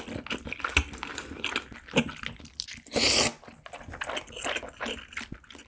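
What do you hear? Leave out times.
A person slurping cold buckwheat noodles (naengmyeon) from icy broth and chewing them wetly. Several loud slurps.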